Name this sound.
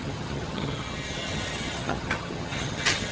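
DC motor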